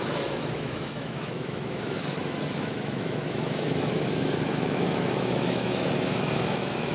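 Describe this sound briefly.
Steady road traffic noise: vehicle engines running, a continuous hum with a wash of road noise.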